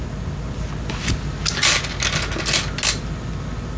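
Loose plastic LEGO pieces clicking and clattering against each other as hands rummage through a pile of bricks, a string of sharp, separate clicks starting about a second in.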